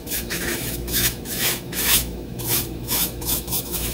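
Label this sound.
paintbrush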